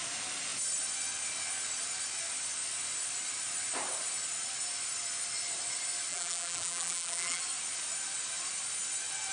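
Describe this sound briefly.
Ustunkarli UHM 140 H vertical log bandsaw running and sawing through a log on a hydraulic log carriage, a steady loud machine noise.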